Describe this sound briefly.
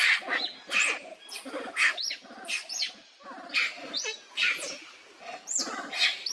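Macaques screaming.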